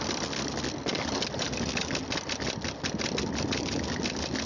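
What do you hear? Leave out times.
Home-modified electric micro scooter ridden fast along a paved footpath: its small hard wheels clatter and rattle over the rough concrete slabs and their joints, with a steady high hiss over the top.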